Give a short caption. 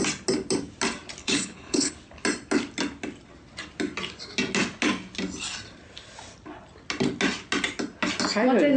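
Metal fork and spoon clinking and scraping against ceramic plates while noodles are twirled and scooped up. Irregular sharp clinks come in clusters, with a couple of short lulls.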